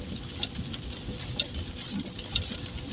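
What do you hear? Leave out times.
Scattered raindrops patter on a car's windscreen and roof over the low rumble of tyres on a wet road.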